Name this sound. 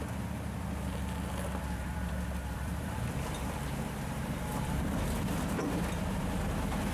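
jeep engine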